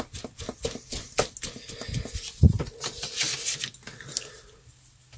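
A stiff paper menu being fanned quickly back and forth, flapping several times a second, with one dull low thump about two and a half seconds in. The flapping dies away over the last second or two.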